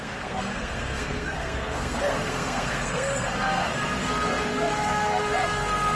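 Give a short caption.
City buses running close past in heavy traffic.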